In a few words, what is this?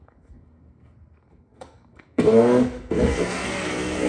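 blender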